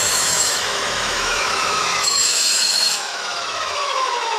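Abrasive chop saw running while squaring the cut end of a transmission's metal throwout-bearing snout, with two short bouts of the wheel biting into the metal. The motor then winds down with a falling whine.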